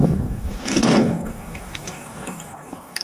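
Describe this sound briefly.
Hand tools working on scrap wiring: snips clicking as they cut through wires, a wrench clinking, and metal parts and wires rattling and clattering. The handling comes in irregular bursts.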